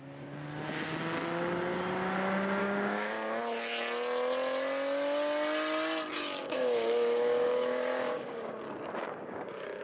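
Nissan 370Z Nismo's VQ37VHR V6 with a Tomei Expreme Ti titanium cat-back, Tomei Y-pipe and Invidia test pipes, accelerating hard away. The engine note rises steadily for about seven seconds, dips briefly with a shift and climbs again, then drops off as the driver lifts about eight seconds in.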